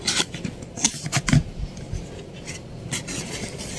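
Cardboard box being opened by hand and a plastic-wrapped speaker slid out of it: a series of irregular scrapes and rustles of cardboard and plastic.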